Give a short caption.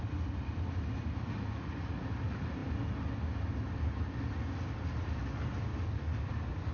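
Eaos four-axle open freight wagons rolling steadily past: continuous noise of steel wheels running on the rails.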